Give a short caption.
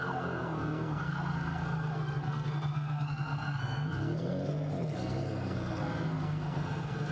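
An emergency vehicle's siren, first a slow wail that falls in pitch.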